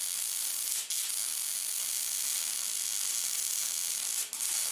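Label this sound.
welder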